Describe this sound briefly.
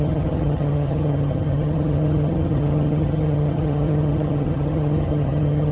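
Steady drone of a small single-engine aircraft's piston engine and propeller in cruise-climb, heard inside the cabin: an unchanging, even hum.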